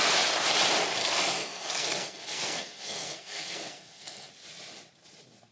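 Rhythmic dry rustling and scraping, about two strokes a second, that starts suddenly and fades away over several seconds.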